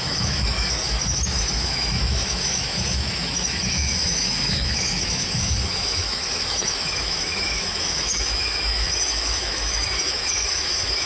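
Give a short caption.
Night chorus of crickets: a steady high-pitched trill.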